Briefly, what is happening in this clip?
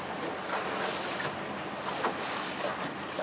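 Small motor boat running slowly offshore: a low steady engine hum under wind noise on the microphone and the wash of sea water.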